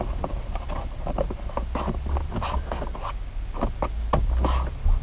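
Hard plastic clicking, knocking and scraping as a vacuum-formed plastic gauge pod is worked into place over a car's A-pillar trim, with two sharper knocks about four and a half seconds in.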